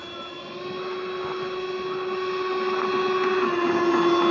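Twin 70 mm ten-blade electric ducted fans of a model jet running at high power during its takeoff roll: a steady, high-pitched whine that grows louder.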